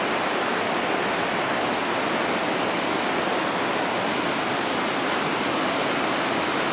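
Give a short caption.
A river rushing steadily, an even wash of water noise with no other events.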